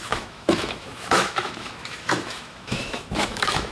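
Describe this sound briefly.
A cardboard shipping box being unpacked by hand: packing tape slit with a small blade, cardboard flaps pulled open, and wrapping rustled as the contents are lifted out. It comes as a run of irregular scrapes, rips and knocks.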